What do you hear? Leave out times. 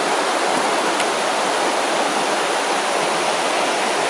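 Shallow river flowing over rocks: a steady, unbroken rush of water.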